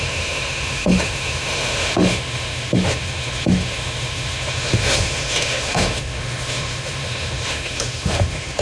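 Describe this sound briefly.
Ground beef sizzling in hot oil in a stainless steel pot as a spoon breaks it up, with irregular sharp knocks and scrapes of the spoon against the pot over the steady frying.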